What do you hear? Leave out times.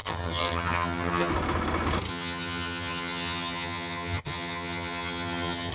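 Vehicle engine running steadily with an even hum.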